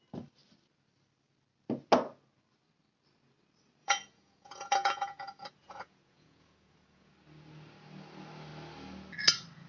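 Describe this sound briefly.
Metal clinks and knocks from hand tools and bicycle crankset parts being worked and handled: a string of separate sharp strikes.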